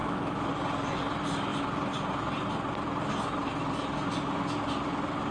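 Passenger-cabin noise of a Scania NewOmnicity city bus: a steady drone from the engine and running gear with an even hum throughout. There are two sharp clicks, one right away and one about two and a half seconds in.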